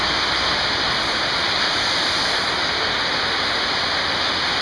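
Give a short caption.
Steady rain falling, an even hiss that does not change.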